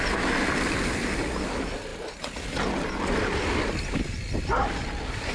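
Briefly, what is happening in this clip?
Electric mountain bike riding down a dirt singletrack, heard from a chest-mounted camera: a steady rush of tyre noise and rattling over the bumps of the trail, with wind on the microphone.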